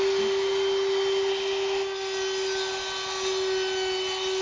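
Table-mounted router with a chamfer bit running at full speed: a steady high whine. The edge of a plywood push stick is fed against the bit to chamfer it.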